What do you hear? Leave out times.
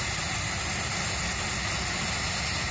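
Jet truck's jet engine running at the starting line: a steady, loud jet noise with deep surges of low rumble several times.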